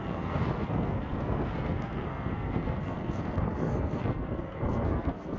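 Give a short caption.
Wind rushing over the microphone of an RC plane's onboard camera in flight, with the plane's motor and propeller showing as a faint whine that glides up and down in pitch.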